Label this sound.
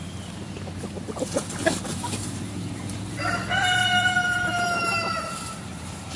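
rooster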